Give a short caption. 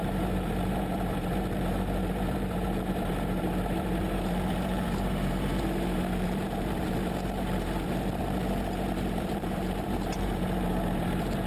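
John Deere 770 compact tractor's three-cylinder diesel engine running steadily while the front loader bucket pushes snow.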